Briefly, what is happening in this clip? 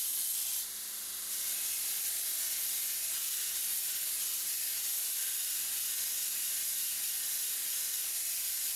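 Grizzly 2x42 belt grinder running a coarse 36-grit belt against a high-carbon steel bar: a steady loud hiss of abrasive grinding steel over the motor's hum.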